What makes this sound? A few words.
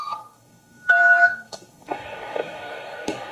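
DTMF tones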